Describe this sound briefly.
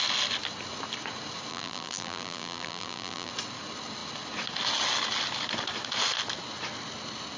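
Handling noise close to the camera.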